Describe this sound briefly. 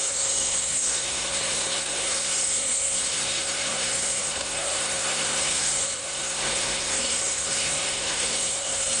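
A pen blank spinning on a wood lathe, cut by a hand-held turning tool: a continuous scraping hiss of the tool on the blank over a steady hum.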